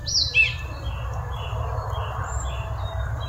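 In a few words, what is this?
bird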